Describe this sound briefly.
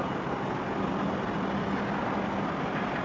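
Ships' diesel engines running in a harbour: a steady low drone with a hum that comes and goes, over a constant wash of noise.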